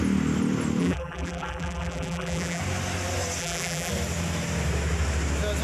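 Motor vehicle engines running by a roadside food stall, with background voices. A low engine hum cuts off abruptly about half a second in, and a steady low drone carries on.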